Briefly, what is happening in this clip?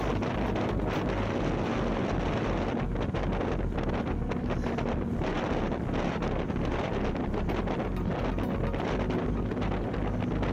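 Wind buffeting the microphone of a handlebar-mounted camera on a road bike at about 37 km/h: a loud, steady rush.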